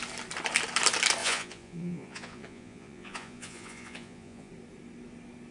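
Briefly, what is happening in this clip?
Crinkling plastic packaging of s'mores Oreo cookies being opened and handled.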